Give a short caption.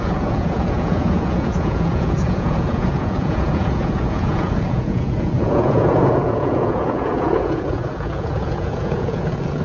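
Automatic car wash machine spraying water over the car, heard from inside the cabin.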